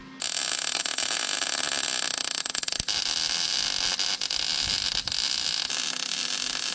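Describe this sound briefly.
Wire-feed welder arc running steadily: the crackling, frying hiss of a weld being laid on a steel frame.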